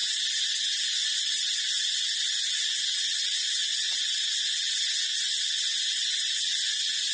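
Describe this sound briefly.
Steady high-pitched hissing buzz that does not change, with no distinct calls or knocks.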